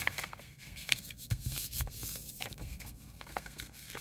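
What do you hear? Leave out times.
A sheet of paper being folded and creased by hand: irregular crinkles, rustles and short rubbing strokes as the folds are pressed flat against a hard floor.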